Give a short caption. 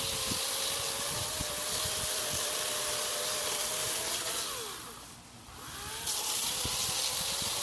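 EGO 56-volt battery-powered electric chainsaw cutting through river birch logs about ten inches thick.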